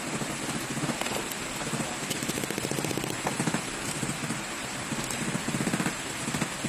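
Small metal clicks and rattles of hand tools working on the gear housing of a battery strapping tool's tension motor, with a fast run of ticks about a third of the way in, over a steady hiss.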